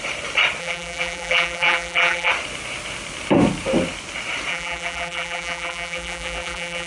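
Hand-held trigger spray bottle of diluted shampoo squirting onto the scalp in short hisses, five quick sprays in the first two and a half seconds. About three and a half seconds in comes a louder, lower sound in two parts.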